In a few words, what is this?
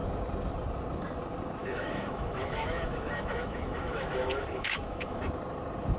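car engine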